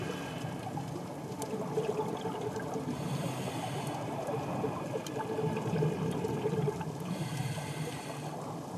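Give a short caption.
Underwater sound of a scuba diver's regulator.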